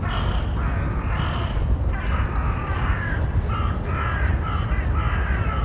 Gaudystraße, Prenzlauer Berg, Berlin, Deutschland - Gaudystraße, Berlin - crows
At 0'23 there's a moment when about 150 crows lift off from the trees simultaneously, unprovoked. You can hear the multitude of flaps, as they are flying over me, almost silently. [I used the Hi-MD-recorder Sony MZ-NH900 with external microphone Beyerdynamic MCE 82]